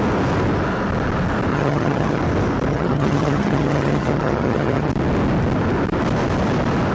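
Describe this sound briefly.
Steady, very loud rush of wind on the microphone and road noise from a moving motorcycle, with the engine running underneath.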